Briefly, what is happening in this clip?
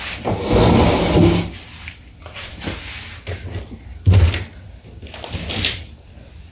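Kitchen handling noises.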